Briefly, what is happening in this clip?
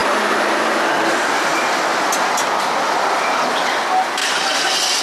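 Street traffic noise.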